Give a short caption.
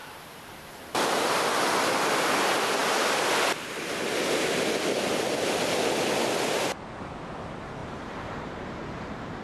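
Ocean surf breaking on a sandy beach, a continuous rush of waves.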